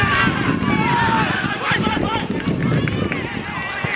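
Players' shouts and calls during a seven-a-side football match, several voices rising and falling in pitch, over a dense low rumble.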